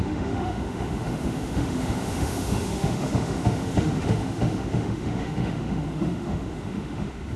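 Keisei 3600 series electric train pulling out and rolling past the platform, its wheels clacking over the rail joints as the cars go by. The sound tapers off near the end as the last car passes.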